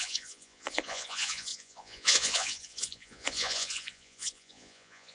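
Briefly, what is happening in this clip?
Water splashing and dripping in short, separate bursts, mixed with scattered knocks and rustles of handling.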